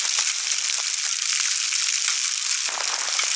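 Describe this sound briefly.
Steady crackling hiss full of tiny clicks.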